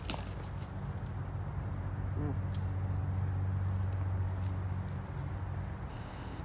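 Two sharp knocks right at the start, then faint woodland ambience with an insect chirping steadily at a high pitch, several pulses a second.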